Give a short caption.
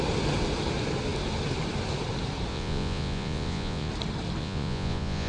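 A nearby motorboat's engine runs with a steady low hum under wind and water noise.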